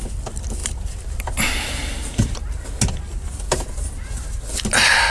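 Scattered plastic knocks and clicks with two short bouts of rustling and scraping: a gloved hand is working an LED bulb into the back of a headlight housing behind the plastic wheel-well liner. A low steady hum runs underneath.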